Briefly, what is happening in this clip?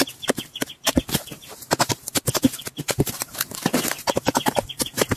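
Quick, irregular crackling and snapping of dry stalks, leaves, soil and roots as cassava plants are pulled up and their roots broken off.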